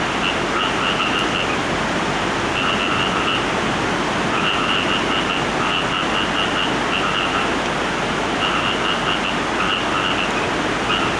Jalan Similajau National Park, Bintulu, Sarawak, Maleisië - frogs by the sea
frogs by the sea. At first i was really surprised: amphibians and salt water doesn't seem like a healthy combination. But then i found out that bjust behind the beach raainwater pools were formed in the undergrowth. So now you can enjoy in audio the combination of sea and frogs
Malaysia, December 2007